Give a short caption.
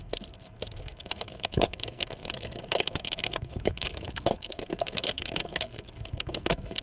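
Plastic housing of an HP inkjet printer being worked apart by hand: irregular clicks, knocks and scrapes of plastic.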